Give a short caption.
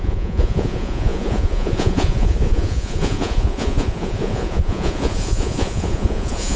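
Odakyu 3000 series electric commuter train passing close by, a steady low rumble with wheels clicking over the rail joints. Brief high wheel squeals come several times as it goes by.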